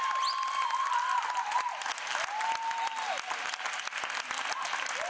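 Audience clapping: a dense, uneven patter of many hands, with a few short calls rising and falling in pitch over it.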